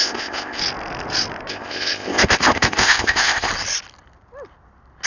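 Radian Pro RC glider's fuselage sliding through grass on landing, with rhythmic ticking and scraping as stems brush the airframe, then a louder rough scrape across gravel for about a second and a half before it stops dead about three and a half seconds in. A short pitched call sounds near the end.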